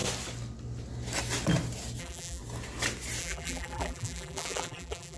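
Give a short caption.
Plastic packaging bag and paper crinkling as a parts package is unwrapped by hand, with a few sharp knocks of items and a small cardboard box handled on the bench. A faint steady low hum runs underneath.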